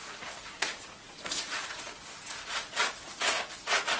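Leather-gloved hand swiping repeatedly down a fresh nettle stalk to strip off the stinging hairs: a series of short rustling, rubbing strokes of glove on stalk and leaves, with a sharp click just under a second in.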